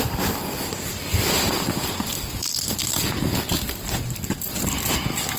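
Nylon fabric of a pop-up ice shelter rustling and crinkling as a spreader bar is strapped to the frame pole, with two louder rasps about three seconds in.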